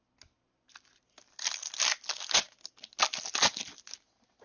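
Foil trading-card pack wrapper being torn and crinkled by hand, in a run of crackly rustling bursts from about one and a half seconds in until near the end.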